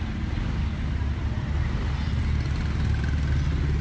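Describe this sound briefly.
Motorcycle engine idling with a steady low hum, with street traffic around it.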